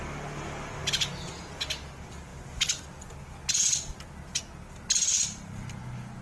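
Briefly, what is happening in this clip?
Yuhina calling.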